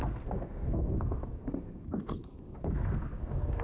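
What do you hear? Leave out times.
Wind buffeting the microphone and choppy water washing against a fishing kayak's hull, a rumbling noise that rises and falls in gusts. A few sharp knocks come through over it.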